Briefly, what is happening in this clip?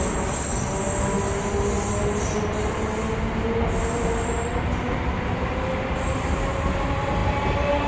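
Electric multiple unit local train pulling out and gathering speed: its electric traction motors give a whine that rises slowly in pitch, over the rumble of the coaches.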